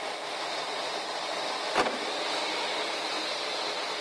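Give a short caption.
Steady rush of airflow past the closed canopy of a Schleicher ASK 21 two-seat glider in gliding flight.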